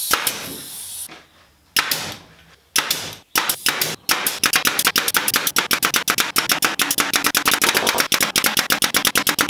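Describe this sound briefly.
Pneumatic nail gun firing into pine boards: a short burst of noise, a few single shots.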